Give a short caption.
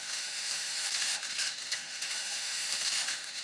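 Homemade marble machine running: glass marbles rattle along wire tracks, with frequent sharp clicks and clacks as they drop and strike each other, over a faint steady hum.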